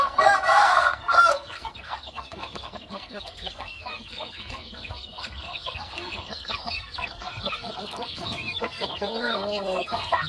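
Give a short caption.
Chickens clucking.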